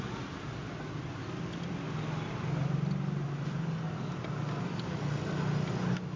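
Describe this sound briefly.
Steady roadside traffic noise with indistinct voices mixed in.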